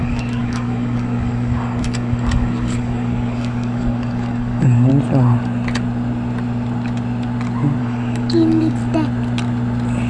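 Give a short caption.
A steady low hum runs throughout.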